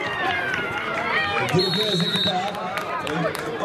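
Children and adults shouting across a youth football pitch, with a short, high referee's whistle blast about two seconds in and a few sharp knocks.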